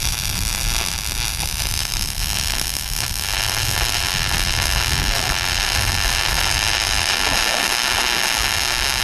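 Electric arc welding on steel: a steady crackle and sizzle from the welding arc, holding on without a break and growing a little louder about three and a half seconds in.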